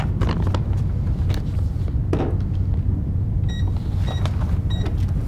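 Cash register keypad beeping as a sale is rung up: four short, evenly pitched beeps about two-thirds of a second apart, starting about three and a half seconds in, after a few light clicks and rustles of handling at the counter.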